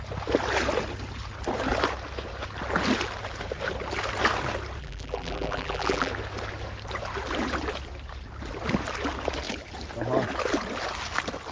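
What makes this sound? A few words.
wading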